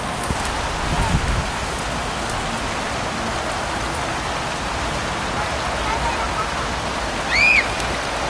20211013 RiuBesòsCanZam Traffic Nature Humans Water Complex Chaotic
Urban Ambience Recording at Besòs River by the riverbank, opposite Can Zam, Barcelona, October 2021. Using a Zoom H-1 Recorder.
Traffic, Nature, Humans, Complex, Water, Chaotic